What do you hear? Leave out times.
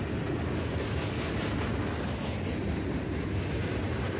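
Freight cars of a long CSX freight train rolling past at speed: a steady, loud rumble of steel wheels on rail with clickety-clack over the rail joints.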